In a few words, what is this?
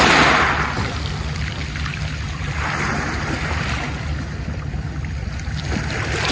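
sea waves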